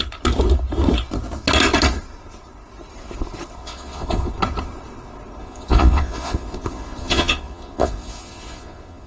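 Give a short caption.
Hand ink roller (brayer) rolled back and forth over fabric on a worktable: a low rumble with a rapid run of clicks and knocks.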